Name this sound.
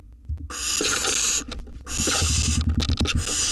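barn owl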